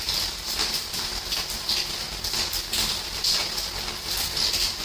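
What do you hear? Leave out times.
Rain falling, with many irregular drops tapping sharply on a hard surface over a steady hiss.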